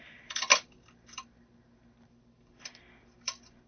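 A few faint, sharp clicks and taps of paper pieces and tweezers being handled on a cutting mat, scattered over a quiet room: a small cluster about a second in, then single ticks near the end.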